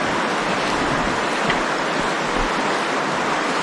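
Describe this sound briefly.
Steady rush of a river's current running over shallow gravel riffles.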